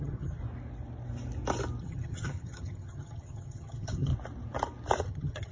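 German shepherd eating a raw BARF meal of meat and vegetables from a stainless steel bowl, chewing and biting, with a few sharp clicks along the way.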